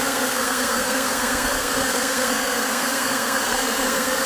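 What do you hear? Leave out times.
Steady hum of a great many honeybees flying in front of their hives: a mass orientation flight after a spell of cool weather.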